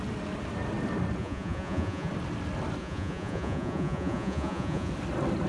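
Wind buffeting the microphone, with small waves washing at the shoreline: a steady rushing noise, heavy in the low end.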